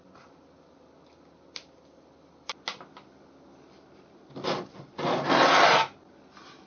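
3D-printed plastic parts rubbing and scraping against each other as a part is pressed and slid into a printed housing. A few light clicks come first, then a short scrape about four and a half seconds in and a louder scrape lasting about a second right after it.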